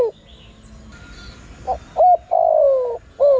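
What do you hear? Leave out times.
Spotted dove cooing.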